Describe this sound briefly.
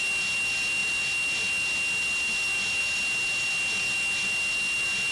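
CNC mini router spindle running at speed while an end mill cuts carbon steel: a steady high-pitched whine over a constant hiss of cutting.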